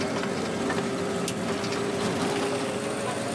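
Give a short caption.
Bus cabin under way: the engine drones steadily under road noise.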